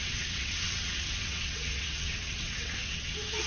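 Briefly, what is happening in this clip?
A steady hiss with a low rumble underneath, unchanging throughout.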